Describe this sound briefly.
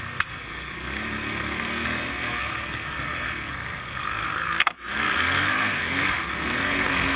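Enduro dirt bike engine running, heard from the bike itself, its revs rising and falling as it is ridden up a trail.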